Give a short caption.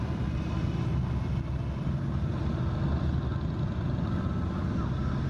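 Honda Valkyrie F6C's flat-six engine running on the move as heard from the rider's seat, with wind noise, its note stepping up and down with throttle and gear changes, among a group of other motorcycles. A siren wails in the background at times.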